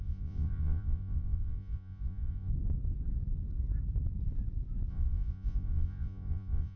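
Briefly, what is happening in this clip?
Wind buffeting the microphone as a steady low rumble.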